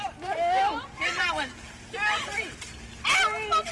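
Several girls' excited, high-pitched squeals and shouts, coming in quick waves and loudest about a second in and again near the end, as they reach into ice-cold water for candy.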